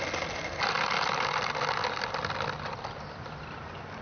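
Skateboard wheels rolling over rough asphalt: a grainy rolling noise that starts suddenly about a second in and slowly fades.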